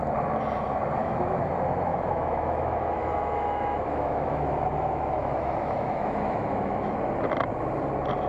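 GAZ-66 truck's V8 petrol engine running steadily under load as the truck drives slowly through tall grass and passes close by, with a couple of brief clicks near the end.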